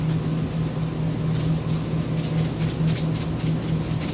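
Salt shaken from a plastic shaker over a plate of fries: a quick, regular rattle of about four shakes a second that starts about one and a half seconds in. A steady low hum runs underneath.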